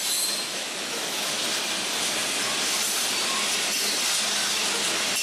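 Covered hopper cars of a freight train rolling past over a steel bridge: a steady rumble and rattle of wheels on rail, with a faint high wheel squeal and a single knock near the end.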